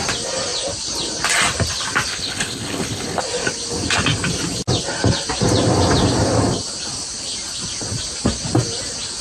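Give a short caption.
Sparse knocks, clicks and scrapes of firewood sticks being handled and laid in a ground-level cooking fire.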